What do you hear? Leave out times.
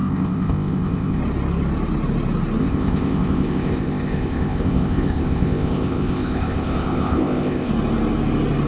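Diesel locomotive engine working hard as it hauls a train up a steep 1-in-36 gradient and passes close by.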